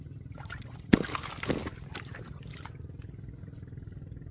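Water splashing: a sharp splash about a second in, followed by a few smaller sloshes over the next second.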